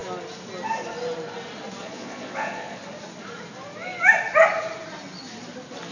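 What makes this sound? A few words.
dog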